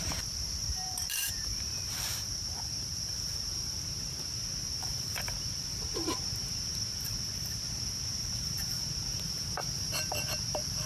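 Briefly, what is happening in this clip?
Steady high-pitched insect chirring.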